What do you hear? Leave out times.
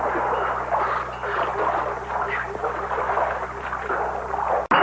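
Water splashing as a swimmer surfaces and swims to a dock.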